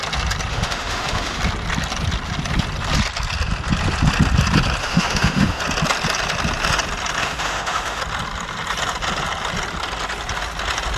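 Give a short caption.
Small electric Lego motor whirring steadily as it drives the model train suspended from a rope along the line.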